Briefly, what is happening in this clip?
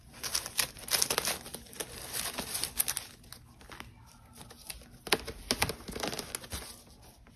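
Vinyl record sleeves rubbing and crinkling against each other as they are flipped through one by one in a rack, an irregular run of rustles with soft knocks as each album tips over.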